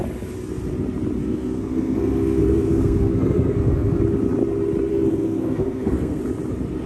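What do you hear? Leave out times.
Motorboat engine running steadily under way, with wind buffeting the microphone.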